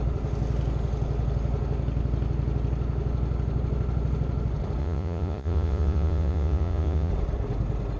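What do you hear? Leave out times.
Indian Chieftain's V-twin engine running as the motorcycle rides along, heard from a camera on the bike: a steady low engine sound mixed with wind and road noise.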